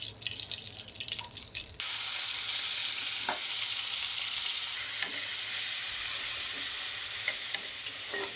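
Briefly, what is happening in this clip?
Small prawns frying in hot oil in a pan, sizzling loudly, with a spatula clicking and scraping against the pan as they are stirred.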